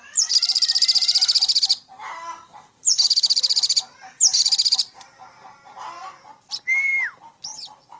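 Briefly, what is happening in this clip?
Male olive-backed sunbird (sogon) singing.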